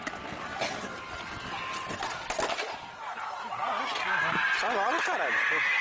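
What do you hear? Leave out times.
Skateboard wheels rolling slowly over a stone-paved sidewalk, a steady rough noise broken by several sharp clacks of the board.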